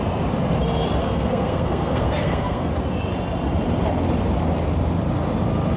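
Bajaj CT 125X motorcycle's 125 cc single-cylinder engine running steadily at low speed in traffic, with road and wind noise and the hum of surrounding vehicles.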